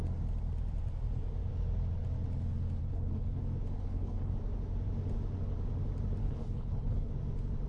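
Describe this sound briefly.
Piper PA-28's piston engine and propeller running steadily.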